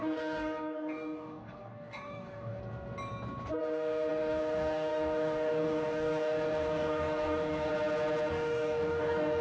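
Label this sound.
train horn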